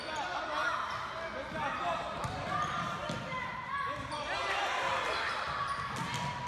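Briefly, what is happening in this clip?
Basketball bouncing on a hardwood gym floor during play, with spectators shouting over it and echoing in the hall.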